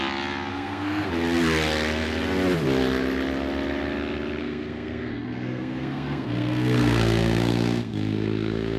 Barry Sheene Classic Races ... one point stereo mic to minidisk ... some classic bikes including two Patons and an MV Agusta ...